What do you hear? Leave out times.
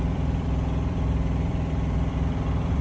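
Semi truck's diesel engine idling steadily, an even low hum with no change in speed.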